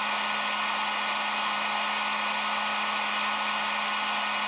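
Electric heat gun running steadily, a constant whir of fan and rushing hot air over a low steady hum, held on a solder-seal heat-shrink connector to melt it.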